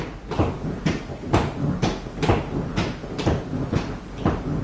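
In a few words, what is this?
sneaker tapping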